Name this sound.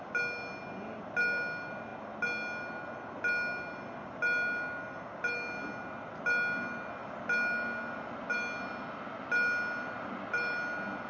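level crossing bell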